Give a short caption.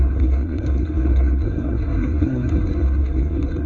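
Loud, steady rumble of riding along a road: wind on the microphone mixed with road and vehicle noise, keeping an even level with no sharp events.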